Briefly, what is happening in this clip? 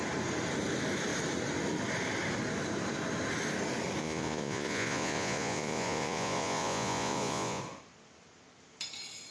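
Hand-held propane torch burning with a loud, steady rush as it heats stainless steel.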